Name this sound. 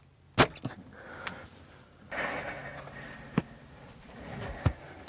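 compound bow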